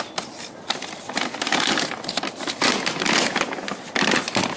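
Small paper parts bag crinkling and rustling as it is handled, in uneven spells with short gaps.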